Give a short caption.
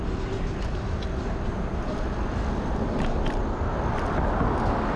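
Wind buffeting a handlebar-mounted action camera's microphone on a moving electric scooter.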